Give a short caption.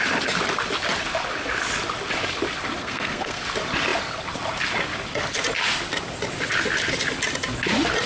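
Hand trowel scraping and patting wet cement mortar out of a bucket, an irregular run of short scrapes and sharp knocks.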